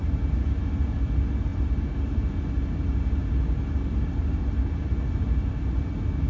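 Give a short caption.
Steady cab noise inside a 2019 Ram 1500 while its air suspension lowers slowly in the cold: the heater blower running over a low rumble, with no clunks or other distinct sounds.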